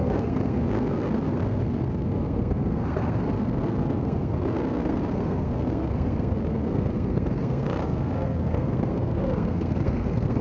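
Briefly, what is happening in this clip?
A large group of motorcycles riding slowly together, many engines running at once in a dense low rumble, with pitch rising and falling now and then as bikes rev, and a few sharp clicks.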